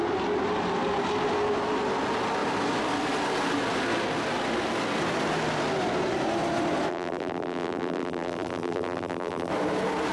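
Dirt-track race truck engines running at speed around the oval, a loud steady drone whose pitch rises and falls slightly as the trucks circle.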